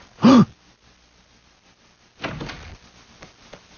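A brief vocal sound about half a second in, then a short noisy clatter or rustle a couple of seconds later.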